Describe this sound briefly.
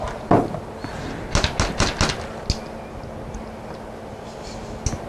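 Sharp plastic clicks and taps from a measuring spoon of Dijon mustard being emptied over a plastic food container: one knock.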